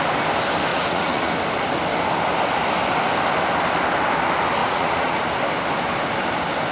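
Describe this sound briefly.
Airbus A400M's four Europrop TP400-D6 turboprop engines running as it taxis away, a steady propeller and turbine noise with a high whine.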